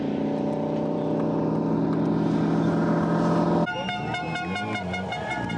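BMW M 1000 RR superbike's inline-four engine running at steady revs as the bike rolls slowly closer, growing a little louder. About three and a half seconds in it gives way abruptly to crowd noise with high piping tones.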